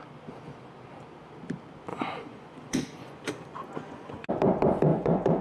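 A few faint clicks of tin snips cutting the rubber window trim, then, from about two-thirds of the way in, rapid light knocks, about four or five a second, of a trim mallet tapping the push-on finishing trim onto the cut edge of the aluminium hardtop panel.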